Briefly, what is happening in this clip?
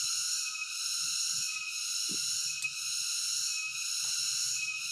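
A steady, high insect drone pulsing in an even rhythm.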